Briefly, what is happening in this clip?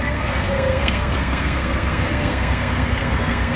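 Heavy diesel engine running steadily at a low rumble while it holds a suspended load.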